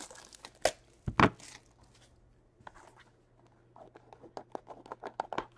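Plastic shrink-wrap crinkling and tearing as it is stripped off a sealed Upper Deck hockey card box, with two sharp knocks of the box about a second in. Near the end, a quick run of light taps and scrapes as the cardboard box is opened and the inner box slides out.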